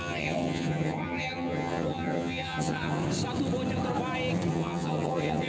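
Motocross dirt-bike engines revving up and falling back again and again as the bikes run the track, with a steady rumble of engine noise beneath.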